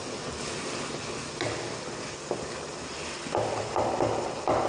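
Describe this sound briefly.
Spatula scraping and knocking against a nonstick wok while chopped onions, green chillies and tomatoes sizzle in hot oil.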